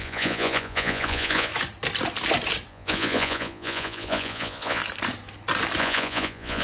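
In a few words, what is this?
aluminium foil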